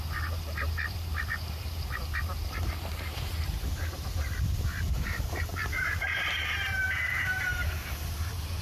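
Domestic ducks quacking softly in short, repeated calls, with a louder run of calls about five and a half seconds in.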